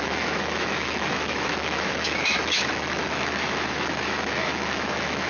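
Diesel locomotive engine idling with a steady low drone and a loud noisy rumble, heard at close range by the coupling. Two sharp knocks come a little less than halfway through as the brake hoses between locomotive and coach are handled.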